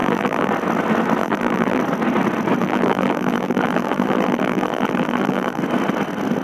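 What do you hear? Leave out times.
Motorcycle running steadily on the move, its engine mixed with a constant rush of wind and road noise.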